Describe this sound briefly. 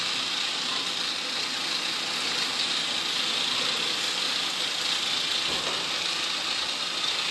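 Heavy rain falling on a corrugated metal roof and wet concrete: a steady, dense hiss, with a faint low hum underneath.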